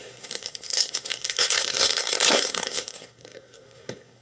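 Foil wrapper of a 2012 Panini Prestige football card pack crinkling and tearing as it is ripped open. It is a busy crackle lasting about two seconds that then stops.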